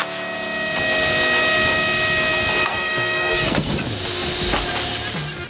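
Angle grinder biting into metal for under a second, then running free off the work with a steady whine for about three seconds before it stops, followed by a few knocks.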